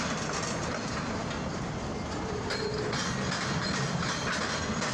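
A freight train of empty bulkhead flatcars rolling past, wheels clicking over the rail joints with an irregular clatter. A short, faint squeal sounds about halfway through and again near the end.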